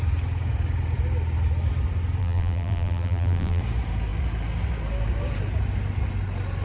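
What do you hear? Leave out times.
A vehicle engine running steadily at low revs, a deep hum that shifts slightly a few times.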